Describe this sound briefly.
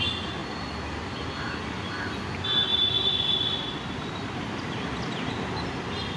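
Passing train running on the track.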